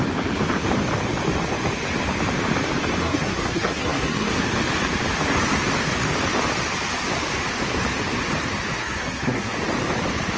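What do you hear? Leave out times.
Sea surf breaking and washing up the sand in steady, swelling waves, with wind buffeting the microphone.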